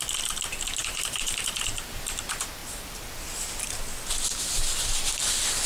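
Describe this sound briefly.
Rapid typing on a computer keyboard, in runs of quick key clicks broken by short pauses.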